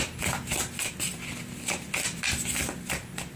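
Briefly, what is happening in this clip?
A deck of tarot cards shuffled by hand.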